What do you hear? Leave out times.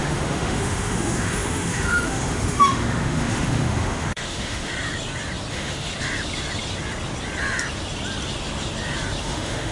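Steady road traffic noise.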